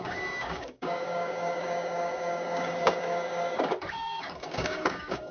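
ALPS MD-5500 thermal-transfer printer mechanism running: a steady motor whine with a short break about half a second in, a single sharp click midway, then a run of clicks and clunks near the end as it stops.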